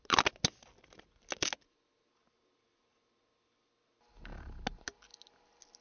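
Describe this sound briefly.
Light clicks and knocks of kitchen handling.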